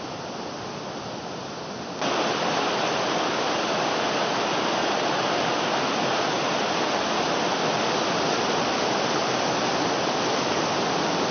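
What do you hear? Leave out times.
Rushing water of the Vydra, a rocky mountain river, as a steady hiss-like rush.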